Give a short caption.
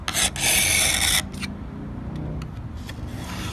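Utility knife slicing through a sheet of leather, trimming it along the edge of a pine paddle: a series of irregular scraping cuts with short pauses between them.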